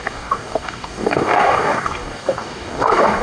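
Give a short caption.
Plastic sit-on-top kayak being paddled on a lake.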